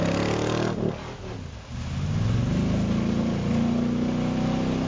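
Jeep 4x4 engine revving hard as it drives into deep mud water. The revs ease off briefly about a second in, then climb again and are held high while the Jeep ploughs through, with muddy water splashing.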